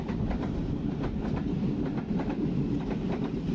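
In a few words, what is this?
train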